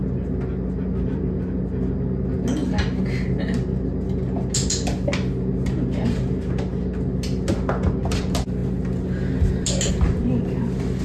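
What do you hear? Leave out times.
Light metallic clinks and taps from a small metal cup being handled, a few at a time with long gaps between.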